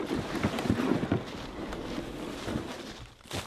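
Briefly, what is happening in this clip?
A plastic game sled carrying a deer is dragged over dry fallen leaves, with footsteps crunching through the leaf litter alongside.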